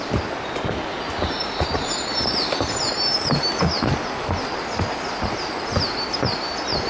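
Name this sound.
footsteps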